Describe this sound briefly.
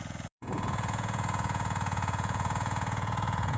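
5.5 hp diesel power weeder engine running steadily as its rotary tines till dry soil.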